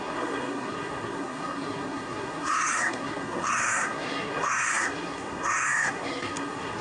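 Carrion crow cawing four times, evenly spaced about a second apart, each caw short and harsh.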